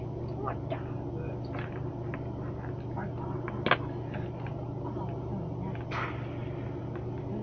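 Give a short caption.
A child making wordless play noises with his voice: short sliding, wavering vocal sounds.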